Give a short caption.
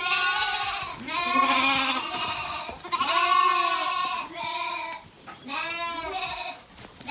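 Several Zwartbles lambs bleating over and over, their calls quavering and overlapping one after another, as they clamour to be bottle-fed.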